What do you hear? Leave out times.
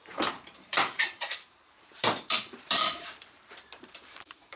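A spanner and motorcycle fork valving parts clinking and clattering as they are handled in a suspension workshop.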